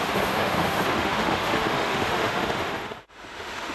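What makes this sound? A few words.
rain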